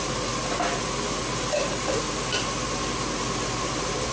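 Spinach and onion sizzling steadily in a steel cooking pot, with four light knocks or clicks spread through it.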